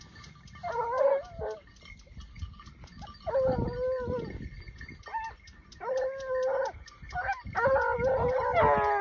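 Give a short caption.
A pack of Ariégeois scent hounds baying on a wild boar, giving drawn-out, wavering howls in spells.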